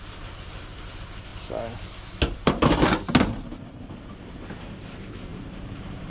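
Several sharp clicks and knocks over about a second as a string trimmer's shaft housing and coupling parts are handled and pulled apart, with a steady low hum underneath.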